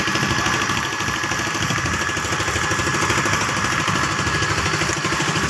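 Small engine on an outrigger fishing boat running steadily with a fast, even beat.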